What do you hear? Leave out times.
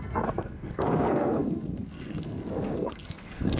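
A snagged paddlefish thrashing at the water's surface beside the boat as it is reeled in, in a series of irregular splashes.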